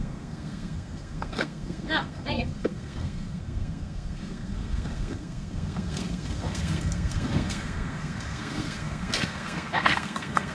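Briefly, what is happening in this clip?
Wind rumbling on the microphone, with faint distant voices and a few small clicks.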